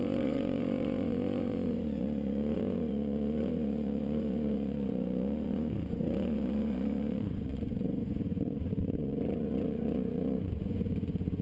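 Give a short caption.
Sport ATV engine running hard under throttle as it climbs through sand.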